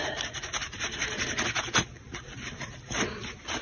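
Paintbrush being wiped clean in a crumpled towel: faint rubbing and rustling, with one sharp tap about two seconds in.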